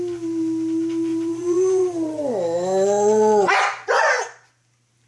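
A long howl, held at one pitch and then dropping lower for its last second, followed by two loud barks from a young wolfdog.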